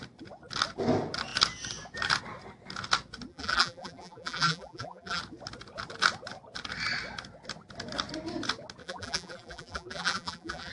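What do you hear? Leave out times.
Plastic Rubik's cube being twisted by hand, layer after layer.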